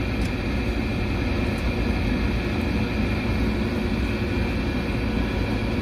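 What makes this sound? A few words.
sprag clutch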